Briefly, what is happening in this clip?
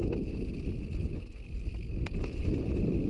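Wind buffeting and trail rumble on a helmet- or bike-mounted action camera's microphone as a downhill mountain bike descends a rough dirt and rock trail, with scattered sharp clacks and rattles from the bike hitting rocks and roots.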